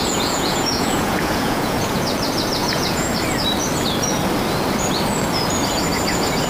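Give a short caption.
Small birds singing outdoors over a steady breezy hiss.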